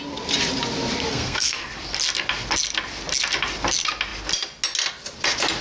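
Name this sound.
electric drill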